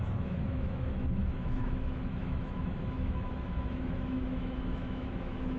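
MBTA Green Line light-rail car running through an underground station into the tunnel, heard from inside the car: a steady low rumble of wheels and running gear with a steady motor hum over it.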